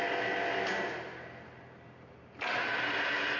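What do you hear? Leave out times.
MAS VRM 50 portable radial drilling machine running under power: a steady electric-motor and gear whine made of several held tones.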